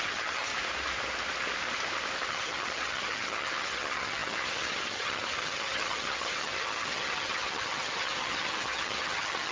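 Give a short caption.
Water spraying from a Mist Ace 20 perforated flat irrigation tube overhead: a steady hiss of fine spray and drops striking the greenhouse's plastic film.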